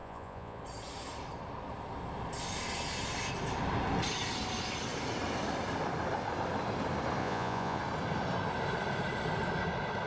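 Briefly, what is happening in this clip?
DR1A diesel multiple unit passing: engine and wheels running on the rails, with high-pitched wheel squeal from the curve coming in bursts.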